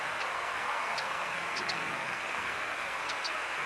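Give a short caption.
Embraer Praetor 600 business jet's twin Honeywell HTF7500E turbofans running at low taxi power, a steady rushing noise from the distant jet. A few short high chirps sound over it.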